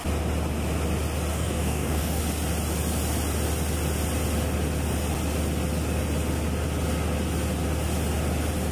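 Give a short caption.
Water-well drilling rig running steadily.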